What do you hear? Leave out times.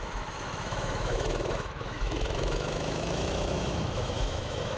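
Baja minibike's small single-cylinder engine running under throttle while riding.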